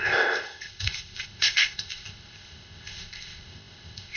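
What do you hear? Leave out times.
Plastic model-kit parts handled and pressed together: scattered light clicks and short scrapes of plastic on plastic.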